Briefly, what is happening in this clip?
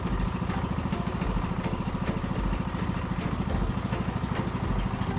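McCulloch M125-97 ride-on mower's Briggs & Stratton engine running steadily right after catching on its first start after four months of standing.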